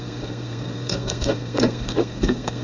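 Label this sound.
computer keyboard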